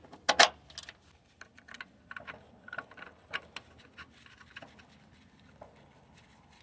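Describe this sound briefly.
Metal parts clicking, knocking and rattling as a pulley and its bolt are handled and fitted by hand on an engine.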